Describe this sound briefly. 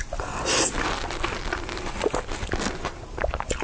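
Close-miked eating sounds: a person biting into and chewing soft food.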